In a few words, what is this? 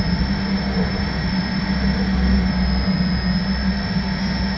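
drone motors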